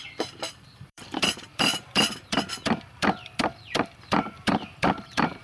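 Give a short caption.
Wooden pestle pounding peanuts in a wooden mortar.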